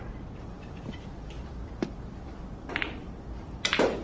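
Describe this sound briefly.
A player handling a pool cue at the table while getting ready to shoot.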